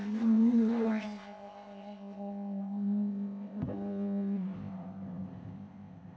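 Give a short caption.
Renault Clio rally car's naturally aspirated four-cylinder engine revving hard on a tarmac stage, rising through the gears again and again with a sharp break at each gear change.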